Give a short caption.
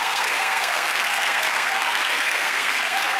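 Large audience applauding, a dense, steady clapping that holds at a constant level.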